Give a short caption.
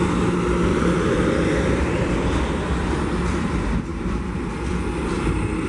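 A train passing.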